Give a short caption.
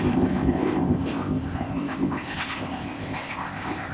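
Freight train cars rolling past.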